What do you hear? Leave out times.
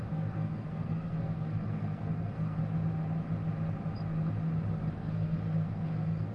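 John Deere tractor's diesel engine running steadily under load while plowing snow, heard from inside the closed cab as a loud, even low drone.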